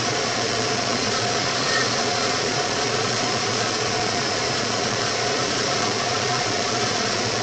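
CNC router spindle running steadily as its small engraving bit cuts grooves into a plexiglass sheet: a loud, even machine whine and hum with no breaks.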